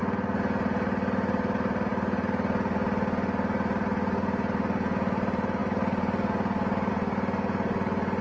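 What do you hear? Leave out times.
Engine of a small wooden boat running steadily at one unchanging speed.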